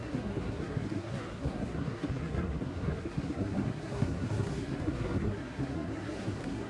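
Wind buffeting the microphone on a motorised river boat under way, with water rushing past and a steady motor hum underneath.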